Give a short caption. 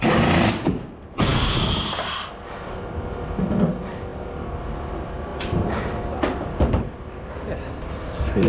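Pneumatic wheel guns firing in short, loud bursts during a practice wheel change on an Oreca LMP2 race car.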